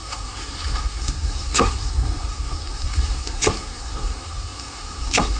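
Cleaver chopping an ear of corn into rounds on a wooden chopping block: four sharp chops, roughly every two seconds, each blow going through the cob and knocking into the wood.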